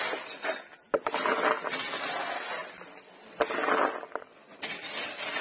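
A small hand shovel scraping and scooping crushed stone chips: repeated bursts of gravel crunching, with stones clinking as they are tipped into plastic basins.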